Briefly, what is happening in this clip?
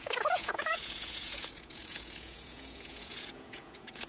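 Sandpaper rubbed by hand over a plastic fin box, roughening it so the resin will bond.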